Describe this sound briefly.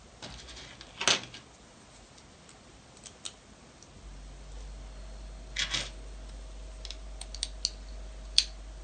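LEGO bricks being picked out of a loose pile and pressed together by hand: irregular small plastic clicks and clatters.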